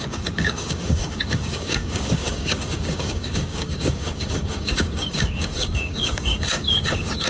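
Hand rubbing and fumbling against carpet and the plastic trim under a car seat, with a few faint clicks.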